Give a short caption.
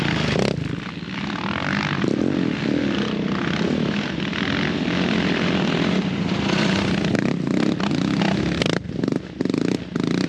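Yamaha Raptor 700R's single-cylinder four-stroke engine revving hard through its aftermarket exhaust, heard up close from the seat.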